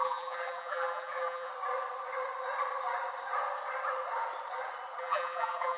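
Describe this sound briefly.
Two Russian hounds baying in full cry as they run a hare's trail, their long pitched voices overlapping without a break.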